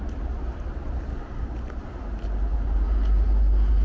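Steady low rumble of city road traffic, growing louder near the end.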